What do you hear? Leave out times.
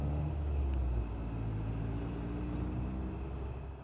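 Low rumbles outdoors.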